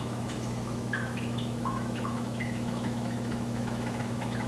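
A cat pawing at a window pane, a few faint, short taps on the glass, over a steady low hum.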